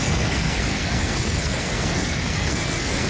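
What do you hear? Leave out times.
Waterfall pouring down a granite rock face into the sea, a steady rush of falling and splashing water.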